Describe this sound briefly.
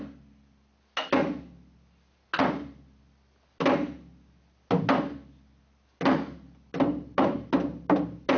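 Taiko drum struck with wooden sticks.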